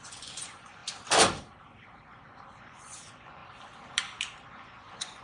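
Handling noises at a stainless-steel lab work surface as gloved hands work a pipette and a culture pad: one solid thump about one and a half seconds in, the loudest sound, and a few short sharp clicks scattered before it and near the end, over a faint steady hiss.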